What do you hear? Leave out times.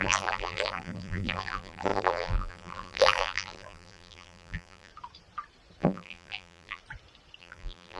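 Canoe paddle strokes in calm water: the blade dipping and pulling.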